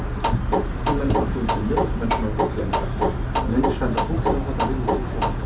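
Fast, even ticking in the driver's cab of an EGT6 tram, about four to five sharp ticks a second, each with a faint short tone, over a low running rumble.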